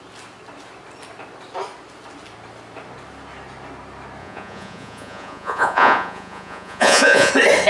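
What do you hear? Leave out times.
A man drinking a thick blended shake in one go.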